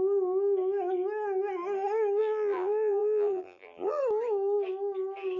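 Briard dog howling in long, wavering held notes: one long howl, a brief break with a quick rising yelp about three and a half seconds in, then a second long howl that drops lower near the end.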